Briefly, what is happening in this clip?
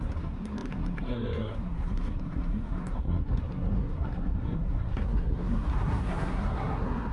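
Wind buffeting the microphone, a loud steady low rumble, while riding along a sandy beach.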